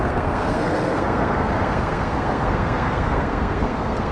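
A fast mountain river rushing steadily over rocks, running high after a night's rise in the water.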